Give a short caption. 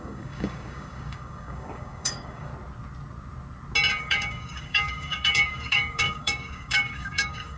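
Glass stirring rod clinking against the wall of a 2000 ml glass beaker while stirring sodium metabisulfite into a gold-bearing solution.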